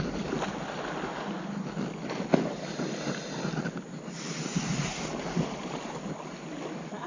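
Water sloshing and splashing right at the camera, with scattered knocks against it and wind on the microphone; a sharp knock a little over two seconds in, and a louder splash about four seconds in.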